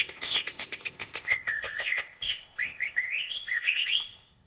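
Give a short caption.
White-rumped shama (murai batu, Simeulue variety) singing loudly: varied phrases of rising and falling whistled notes and fast rattling runs, in bursts separated by short pauses.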